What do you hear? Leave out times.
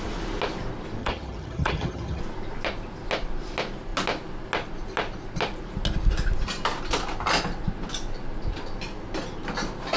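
Kitchen utensils and dishes clinking and knocking in a run of irregular sharp taps.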